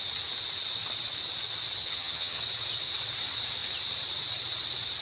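Steady, high-pitched insect chirring of crickets, unbroken and even in level.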